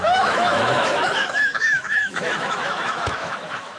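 Several people laughing hard, with high-pitched giggling about two seconds in; the laughter dies down toward the end.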